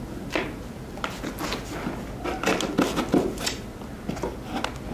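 A knife cutting the packing tape on a cardboard box: a string of short scrapes and taps, busiest a little past the middle.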